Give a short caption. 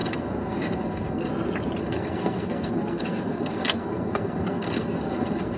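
Eating sounds: plastic forks scraping and clicking in takeout food containers, and chewing, over a steady hum inside a car's cabin.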